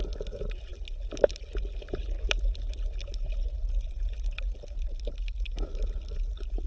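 Water sloshing and splashing as a group of penguins paddle along the surface, with many small irregular splashes over a steady low hum.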